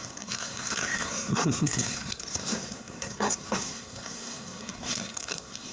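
Close rustling and scattered sharp clicks as a white rabbit nudges and noses against the camera and a hand on bedding, with a burst of rubbing about a second in.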